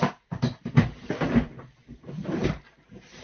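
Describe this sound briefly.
Rummaging: irregular knocks, bumps and rustles of objects being moved and handled, with a few louder thumps.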